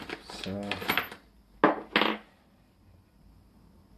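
Two sharp metallic clinks about a third of a second apart, from a welded steel angle-bar bracket being handled with its bolts.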